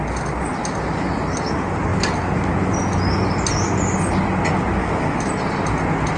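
Steady hiss of a rain shower with irregular sharp ticks of raindrops striking a hard surface. A faint, high, wavering bird twitter comes in about two and a half seconds in and lasts just over a second.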